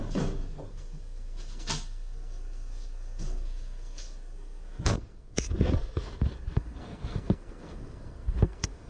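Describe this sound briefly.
Kitchen handling sounds: a fridge door and cupboard being opened and closed, and things being knocked, bumped and set down at the counter.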